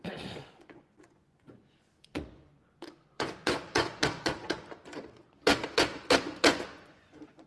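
Hand knocks on the top light-box panel of a glass-door commercial fridge as the unscrewed panel is worked loose. A brief scraping rustle comes near the start, then a quick run of about five sharp knocks around the middle, and four louder knocks a second later.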